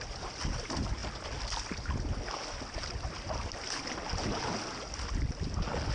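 Kayak paddle strokes, the double blades dipping and splashing in the river water, with wind rumbling on the microphone. One louder splash comes late on.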